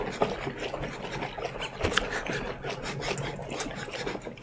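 A full plastic jug of apple juice and honey shaken hard by hand to mix and aerate mead must: a quick, irregular run of rubbing and knocking as the jug moves in the hands.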